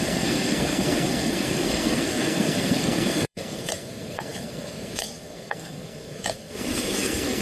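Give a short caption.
A cleaver chopping on a wooden chopping board.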